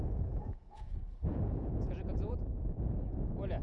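Wind buffeting an action camera's microphone high up in the open: a heavy, continuous rumble with a brief lull about a second in.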